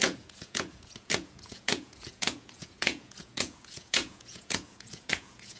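Baseball cards flicked one at a time from the front of a hand-held stack to the back, each giving a short, sharp snap, about two a second.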